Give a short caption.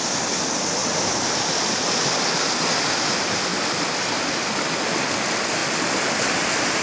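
Fast mountain river rushing over rocks in whitewater: a steady rush of water.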